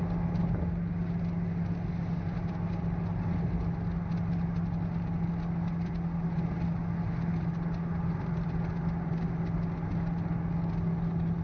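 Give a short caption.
A car cruising at highway speed, heard from inside its cabin: a steady low engine drone over road and tyre noise.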